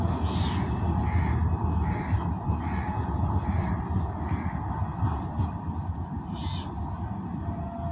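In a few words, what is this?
crow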